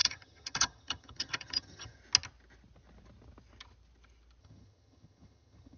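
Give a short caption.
Ratchet wrench and Allen key clicking and clinking on a shifter's stop screw as its jam nut is snugged down.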